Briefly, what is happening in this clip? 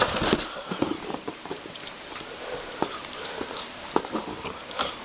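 A cardboard printer box being handled and turned.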